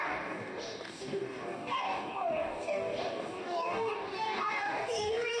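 High-pitched, childlike voices talking and calling out.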